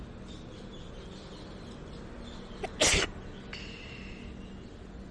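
Passenger train coaches rolling past with a steady rumble, broken about two and a half seconds in by one sudden, loud, short burst of noise lasting about a third of a second.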